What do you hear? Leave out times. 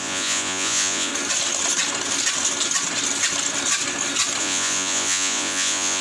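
Old Ruston Hornsby stationary diesel engine running steadily, its big flywheel and flat belt drive turning, giving a continuous mechanical clatter and hiss.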